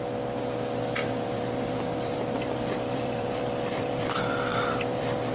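Mechanical pencil sketching lightly on paper: faint scratchy strokes and small ticks, the clearest stroke about four and a half seconds in, over a steady background hum.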